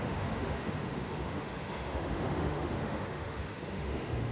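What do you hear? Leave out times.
Small sea waves breaking and washing in along the shore.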